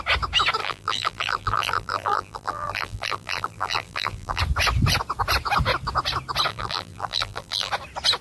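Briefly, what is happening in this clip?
Chukar partridges calling.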